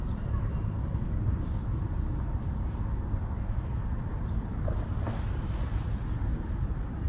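A steady, high-pitched chorus of insects droning without a break, over a low rumble.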